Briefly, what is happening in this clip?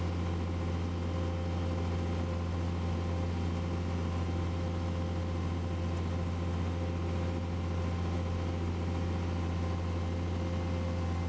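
John Deere 4700 self-propelled sprayer's diesel engine running steadily as the machine drives through the field, a constant low hum with steady tones above it, heard from outside the cab.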